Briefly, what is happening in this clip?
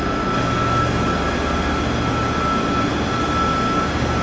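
Self-propelled heavy-load transporter carrying a rocket stage section.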